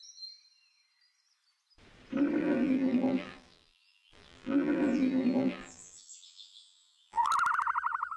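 Rhinoceros calls: two deep, loud bellows of about two seconds each, the first about one and a half seconds in and the second right after it. Faint high chirps come before them, and near the end two shorter, higher-pitched buzzy calls follow.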